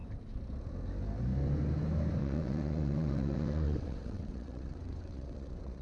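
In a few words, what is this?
outboard motor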